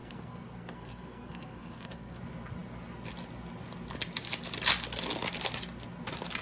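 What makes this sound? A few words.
card pack wrapper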